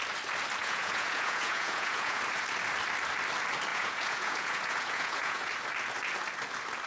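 Large seated audience applauding, many hands clapping at once; the clapping starts right away and begins to die down near the end.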